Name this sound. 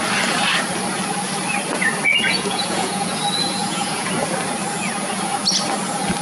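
bulbul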